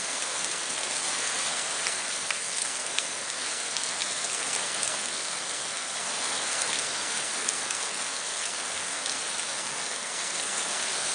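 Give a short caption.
Heavy rain falling steadily on garden foliage and hard surfaces, an even hiss that does not let up.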